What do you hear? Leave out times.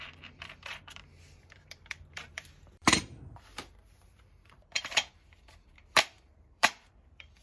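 Light clicks and clatter of a Hilti cordless angle grinder being handled while its cutting disc is changed by hand, over a low steady hum.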